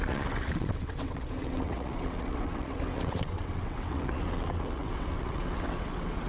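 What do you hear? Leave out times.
Transition Sentinel mountain bike riding down a trail: a steady rush of wind and tyre noise, with frequent knocks and rattles from the bike over rough ground.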